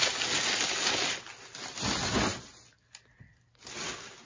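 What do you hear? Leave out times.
Rustling and handling noise in bursts as purchased items and their packaging are moved about.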